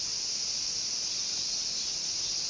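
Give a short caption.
Steady, high-pitched buzzing of an insect chorus that does not let up.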